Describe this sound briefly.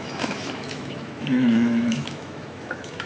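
Mouth sounds of people eating with their hands: small wet clicks of chewing and lip smacking.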